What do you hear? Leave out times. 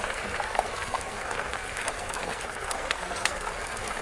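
Steady running water like a small stream: an even rush of flow with many small splashes and drips scattered through it.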